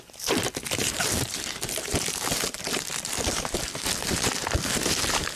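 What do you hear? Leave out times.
Handling noise.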